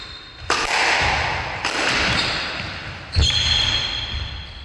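Squash rally: the ball is struck hard by rackets and smacks off the court walls three times, about a second or more apart, each hit echoing around the court, the last the loudest. Shoes squeak briefly on the wooden floor.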